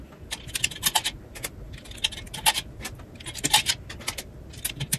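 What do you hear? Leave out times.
Metal needles being slid one at a time into the slots of a plastic sock-knitting-machine cylinder.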